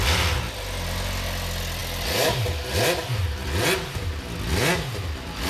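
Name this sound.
motorcycle engine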